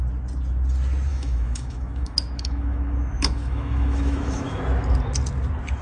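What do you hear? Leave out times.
Small hand tool clicking and tapping against a stuck plastic ignition coil connector as it is pried at.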